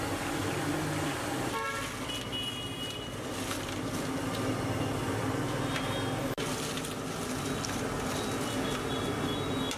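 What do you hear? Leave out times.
Potato slices sizzling as they deep-fry in a large pan of hot oil, over street traffic noise.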